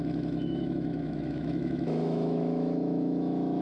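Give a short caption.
Turbocharged Subaru's engine heard from inside the cabin while driving, holding a steady pitch.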